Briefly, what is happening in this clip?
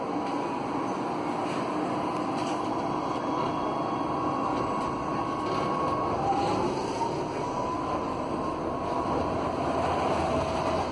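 Inside a GT8N low-floor tram moving off and gathering speed: the original GTO traction inverter driving its four Alstom motors gives a whine of several tones that rise in pitch in steps, over a steady rumble of wheels on the rails.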